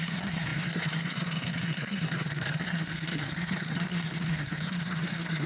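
Ducati L-twin motorcycle engine idling steadily.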